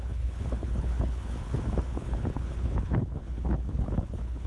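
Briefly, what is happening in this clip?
Strong wind buffeting the microphone in constant irregular gusts, over a deep rumble of wind and sea, on the open deck of a car ferry under way.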